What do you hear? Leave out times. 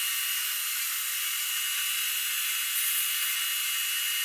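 Overhead arm-mounted marble polishing machine, its spinning head grinding over marble slabs.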